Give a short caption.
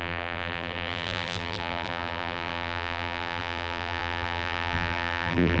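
An approaching train on an electrified main line, its noise growing steadily louder as it nears.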